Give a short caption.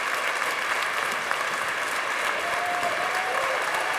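Large audience applauding steadily.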